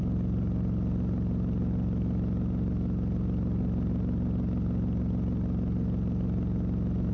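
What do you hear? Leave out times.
Triumph Scrambler 1200 XC's 1200 cc parallel-twin engine and exhaust running steadily at road speed, loud and close.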